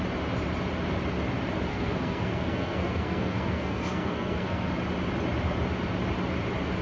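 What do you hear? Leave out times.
Steady running noise of the BART Oakland Airport Connector's cable-hauled people-mover car, heard from inside the cabin.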